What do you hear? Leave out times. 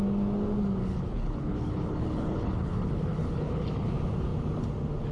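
Alfa Romeo Giulietta 1.75 TBi's turbocharged four-cylinder petrol engine heard from inside the cabin during a hard acceleration run.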